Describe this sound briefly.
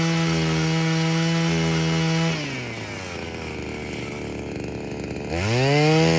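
Power ice auger boring through lake ice, its motor running at a steady high speed.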